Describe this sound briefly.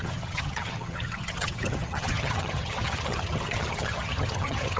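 Water splashing and dripping around a kayak moving down a slow river.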